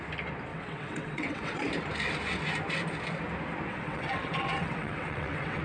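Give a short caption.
Spoon clinking against a steel kadhai while stirring a simmering jackfruit curry.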